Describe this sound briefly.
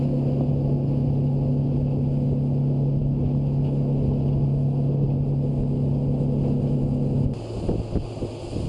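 A plate-aluminium center-console boat's engine running with a steady drone while the hull runs through the water.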